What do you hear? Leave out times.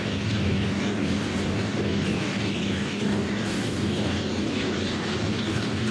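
CSX M648 freight train rolling through a grade crossing, its boxcars and tank cars passing close by. The wheels clatter over the rail joints over a steady, loud rumble.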